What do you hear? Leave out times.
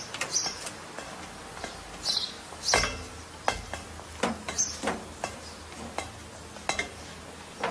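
Film soundtrack of children clambering up a ladder onto a metal fire escape: scattered light knocks and clinks, with a few short high chirps.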